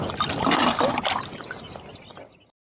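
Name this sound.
water splash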